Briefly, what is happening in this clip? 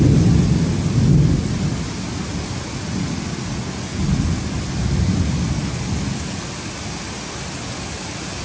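Heavy rain falling steadily, with rolling thunder.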